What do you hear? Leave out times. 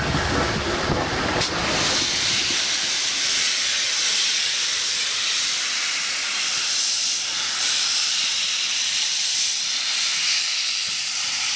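A steam locomotive running past close by, its wheels clicking over the rail joints over a low rumble.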